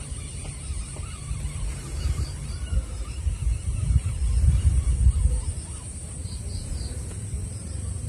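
Riverside outdoor ambience: a steady high insect buzz with faint bird calls. A low rumble swells up through the middle.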